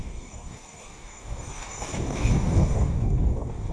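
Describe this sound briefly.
Wind buffeting the microphone in gusts while skiing downhill.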